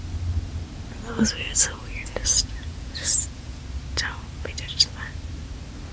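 A girl whispering close to the microphone: several short breathy phrases with sharp hissing sounds.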